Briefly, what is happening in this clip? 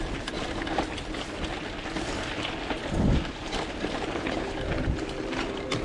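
Mountain bike ridden over a dirt trail, heard from a handlebar camera: a steady rush of wind and tyres on dirt, with scattered clicks and rattles from the bike and a couple of heavier knocks over bumps.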